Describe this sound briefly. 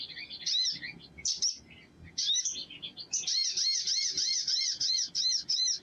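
Male olive-backed sunbird singing: sharp high chirps and long runs of rapidly repeated trilling notes, broken by short pauses.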